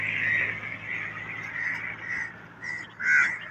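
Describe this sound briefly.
Crows cawing, a series of short calls at irregular intervals.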